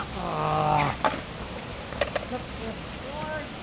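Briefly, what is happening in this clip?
Steady rush of water pouring through a concrete spillway channel, under people's shouts and exclamations.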